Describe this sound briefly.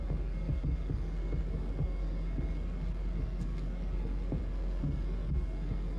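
Low, uneven rumble of a whale-watching boat's engine, with wind buffeting the microphone and a faint steady high whine.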